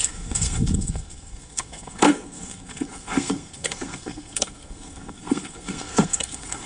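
Scattered light taps, clicks and patter as a cylindrical shrimp trap is handled and shaken while water drips from it, with a louder knock about two seconds in and another near the end.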